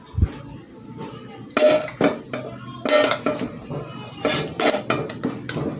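Wooden spatula stirring in a metal wok of crab and shrimp in coconut milk, scraping and knocking against the pan. Three loud clacks come about a second or so apart from about one and a half seconds in, with lighter taps between.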